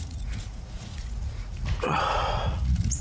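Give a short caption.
Low rumble of wind on the microphone.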